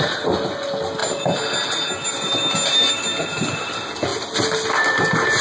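A puppy pawing and mouthing a paper bag on a wooden floor, with scattered rustles and knocks; the sharpest knock comes about a second in. Faint thin high steady tones sound at times, one held for more than a second near the end.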